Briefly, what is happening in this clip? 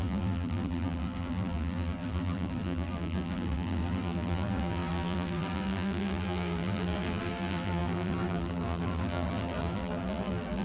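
USRA modified dirt-track race car's V8 engine running steadily at idle.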